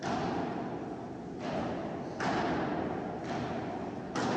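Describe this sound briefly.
Padel rally.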